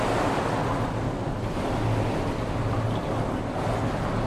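Steady splashing of a swimmer's flutter kick on the back, with a low steady hum underneath.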